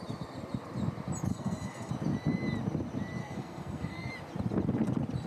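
Irregular low rumbling and buffeting noise with knocks, with a bird's short, rising whistled note repeated about four times faintly behind it.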